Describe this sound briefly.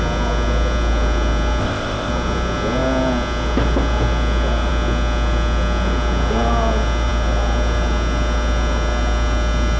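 Steady electrical hum of a powered-up Sharp CNC vertical mill as its servo-driven ball-screw axes are jogged; the axes themselves run quietly.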